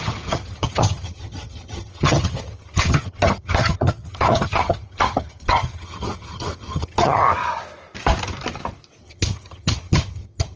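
Dry dead branches snapping and cracking as they are stomped with a heavy hiking boot and broken by hand, making an irregular rapid series of sharp cracks.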